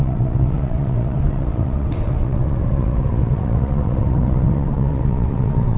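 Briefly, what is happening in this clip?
MRT train pulling into an underground station behind platform screen doors. Its motor whine falls steadily in pitch as it brakes.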